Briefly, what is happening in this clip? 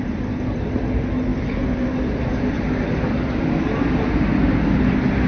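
A tram standing at the stop with its doors open, giving a steady low hum over the rumble of city traffic.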